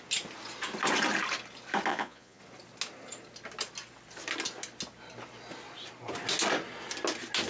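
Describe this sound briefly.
Firm poly-bristle brush scrubbing wet flue passages inside a condensing boiler's stainless steel heat exchanger. It comes as irregular bursts of scraping and sloshing water, with short pauses between.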